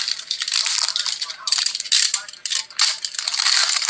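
Plastic wrapping on a trading-card pack crinkling and tearing as it is opened by hand, in a run of uneven rustles with short pauses.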